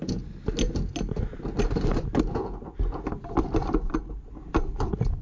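Handling noise from a hand-held camera's microphone: fabric rustling, with knocks and bumps against a hoodie sleeve as the camera is moved about, over a heavy low rumble. It stops abruptly near the end.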